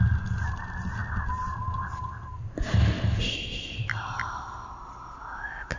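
A steady high tone held and stepping in pitch a few times, over low pulsing rumbles of hands moving close to the microphone, with a louder brief rustle about halfway through.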